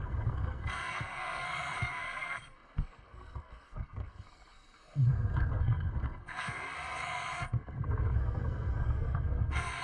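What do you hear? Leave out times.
Scuba diver breathing through an open-circuit regulator underwater.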